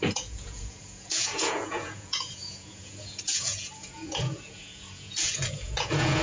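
Metal spoon scraping and tapping against a glass bowl and a muffin tin as a crushed-biscuit crumb base is spooned into cupcake liners, in short separate strokes about once a second. The sound cuts off suddenly near the end.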